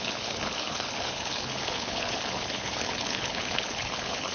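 Frying pan sizzling steadily with fried onion and tomato paste, chopped pickled cucumbers just added, with a few faint crackles.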